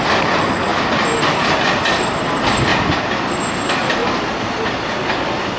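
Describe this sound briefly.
R46 subway train pulling away and rounding a curve.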